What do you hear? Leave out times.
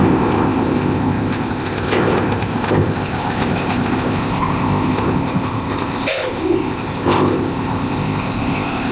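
Mack LE garbage truck with an automated side loader, its diesel engine running and changing pitch as it moves on chained tires over a snowy street, with scattered sharp clanks.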